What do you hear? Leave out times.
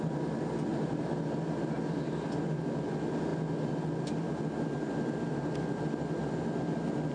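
Steady engine drone heard from inside an aircraft cabin as it taxis, with a constant whine above a low rumble.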